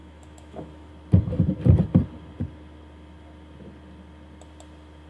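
Computer keyboard keys tapped in a short burst of dull knocks about a second in, with a few light mouse clicks before and after. A faint steady electrical hum runs underneath.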